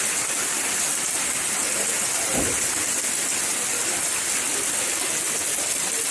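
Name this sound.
rain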